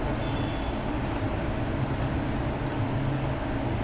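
Computer mouse clicking: three quick pairs of faint clicks, about a second apart, over a low steady hum.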